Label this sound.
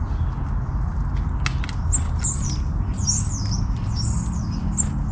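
bird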